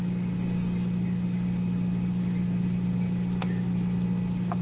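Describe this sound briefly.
A steady low hum, with a couple of faint clicks late on.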